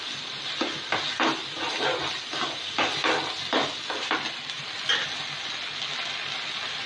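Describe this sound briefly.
A steel spoon scraping and tapping against a nonstick pan, many quick irregular strokes, as a thick milk-and-sugar mixture is stirred while it reduces into palkova. Under the strokes the mixture sizzles steadily as it cooks.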